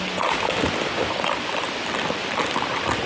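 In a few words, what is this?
foil wrapper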